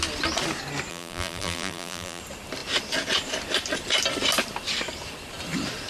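A lighter clicking again and again as someone tries to light a campfire of damp sticks, the sharp clicks coming thickest between about two and four seconds in, with some rustling of the sticks and paper.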